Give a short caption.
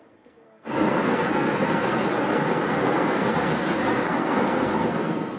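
Hot-air balloon's propane burner firing in three long blasts, each starting abruptly.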